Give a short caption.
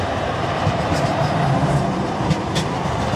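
Bombardier CR4000 tram passing close by on street track: a rumble of steel wheels on rail that grows louder, with a few sharp clicks.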